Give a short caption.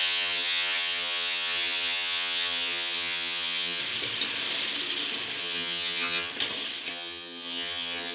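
Hot water poured into roasted semolina in a hot metal kadhai, hissing and bubbling loudly as it boils up on contact.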